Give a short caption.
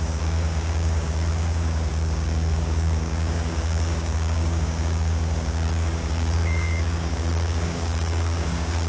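A drone's propellers and motors humming steadily in flight.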